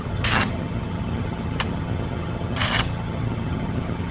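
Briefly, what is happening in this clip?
Shielded metal arc (stick) welding tacks on a steel handrail.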